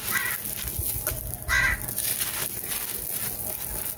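Hands crushing and crumbling dry blocks of stony red dirt, a steady gritty crunching with loose soil trickling down. A bird gives two short harsh calls in the background, about half a second and two seconds in.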